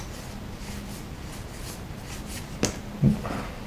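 Trading cards being handled and laid on a playmat: quiet card rustling with two short clicks about three seconds in as cards are set down, over a faint low steady hum.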